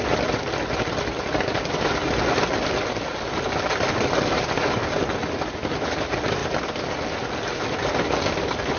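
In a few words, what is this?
rain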